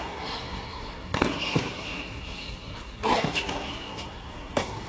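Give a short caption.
Tennis rally on an outdoor hard court.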